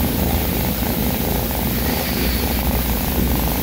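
Tabby kitten purring faintly and steadily, close to the microphone.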